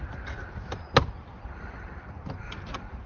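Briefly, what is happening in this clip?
Sharp metal clicks from a camper trailer's door latch and lock being worked by hand.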